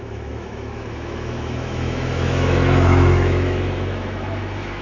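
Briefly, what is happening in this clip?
A motor vehicle going past.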